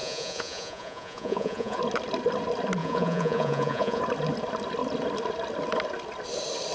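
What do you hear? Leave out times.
Scuba diver breathing through a regulator underwater.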